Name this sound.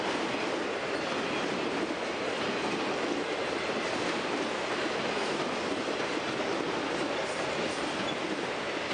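freight train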